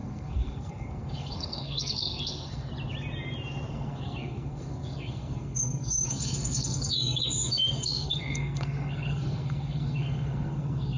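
Songbirds singing in quick chirps and trills, loudest about halfway through, over a steady low hum.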